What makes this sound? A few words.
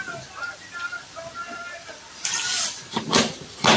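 room tone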